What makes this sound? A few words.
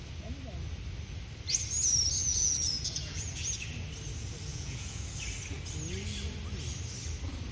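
bird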